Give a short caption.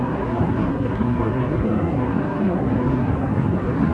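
Steady rumble of a long freight train's cars rolling away down the track.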